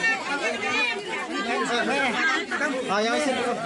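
Several people talking at once close by: overlapping conversation and chatter, with no single voice standing out.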